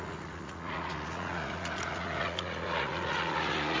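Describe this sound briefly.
Light propeller airplane's engine at takeoff power as it climbs out past the runway.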